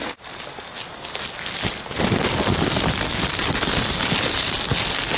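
Crinkly rustling and crackling close to the microphone, growing much louder about one and a half seconds in and going on as dense crackles.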